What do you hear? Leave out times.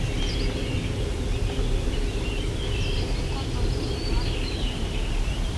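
Small birds chirping and singing, many short calls scattered throughout, over a steady low rumble of outdoor background noise.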